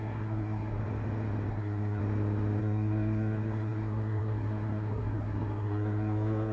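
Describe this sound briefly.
Suzuki GSR750's inline-four engine heard through a Fuel stainless round slip-on exhaust with the dB-killer fitted, running at part throttle.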